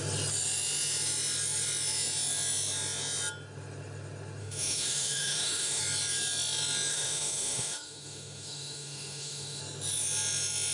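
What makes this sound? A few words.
grinding wheel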